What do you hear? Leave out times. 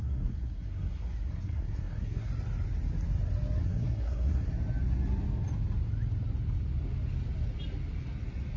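Street and traffic noise, loud and steady.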